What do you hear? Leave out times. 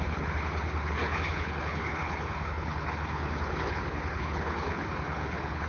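Freight train's tank cars and covered hopper rolling past: a steady low rumble of steel wheels on rail, with a few faint clicks.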